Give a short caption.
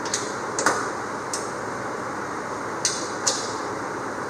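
Irregular light metallic clicks and taps of a hand tool being handled, about a dozen.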